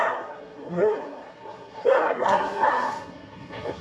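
A dog barking repeatedly, several short loud barks about a second apart.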